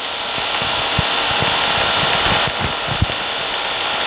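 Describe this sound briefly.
Steady static hiss, strongest in the upper range.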